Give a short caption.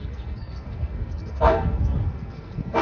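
Approaching Coaster commuter train locomotive rumbling as it nears.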